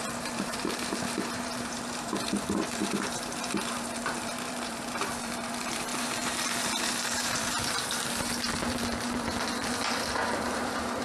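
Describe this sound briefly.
Tilefish sizzling and crackling on the grill tray of a toaster oven, over a steady low hum.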